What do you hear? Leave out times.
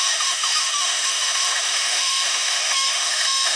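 Desktop diode laser engraver running as it burns a design, a steady whir from its gantry motors and cooling fan.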